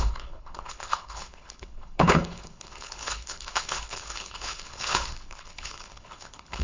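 Foil wrapper of a hockey trading-card pack crinkling and tearing as it is opened by hand, a dense run of crackles thickest in the middle.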